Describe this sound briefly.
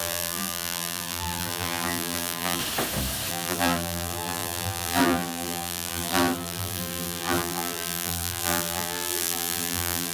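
Steam tank locomotive No. 85 working slowly.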